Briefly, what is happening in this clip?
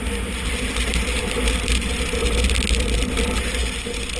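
Rally car driven hard on a dirt course: the engine running and changing pitch under a heavy low rumble of road and wind noise, with occasional sharp knocks from the loose surface.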